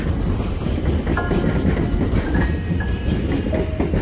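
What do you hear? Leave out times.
SNCB electric-hauled double-deck passenger train passing close by, a steady low rumble with rapid clattering of wheels on the rails.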